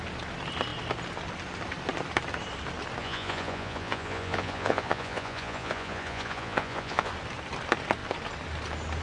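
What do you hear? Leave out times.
Steady rain falling on leaves, an even hiss with many separate sharp drop hits throughout.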